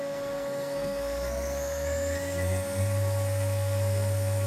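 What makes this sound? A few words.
CNC lathe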